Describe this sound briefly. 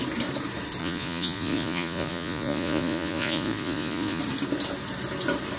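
Kitchen tap running in a thin, steady stream, splashing off cupped hands and a bathing budgie into a stainless steel sink, with many small splatters.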